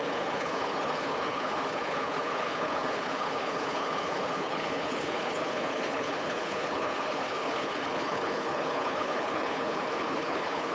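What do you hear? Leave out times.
Samstar 40 x 160 engine lathe running under power, its geared headstock turning the spindle at 600 RPM with the feed shaft engaged: a loud, steady mechanical running sound.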